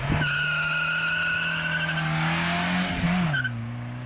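Volkswagen Gol doing a burnout: the engine is held at high revs while the front tyres squeal with a steady high-pitched screech. The screech cuts off a little after three seconds in, and the engine note drops as the car drives away.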